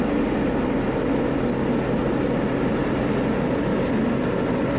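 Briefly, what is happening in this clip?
A vehicle travelling, heard from on board.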